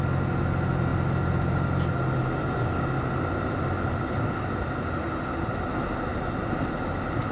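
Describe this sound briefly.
Series 85 diesel express railcar running at speed: its diesel engines make a steady low drone over wheel and rail noise.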